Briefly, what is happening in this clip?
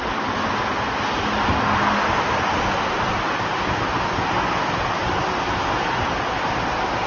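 Steady, even rushing noise of wind and ambient sound at an open-air railway platform.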